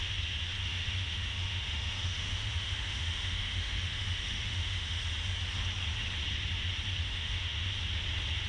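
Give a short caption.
Motorcycle on the move: steady engine and road noise with a constant rushing hiss.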